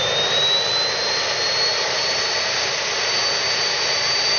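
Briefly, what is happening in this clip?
Home-made jet engine starting up. The turbine spools up with a rising whine.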